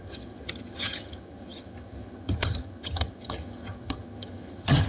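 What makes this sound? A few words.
bag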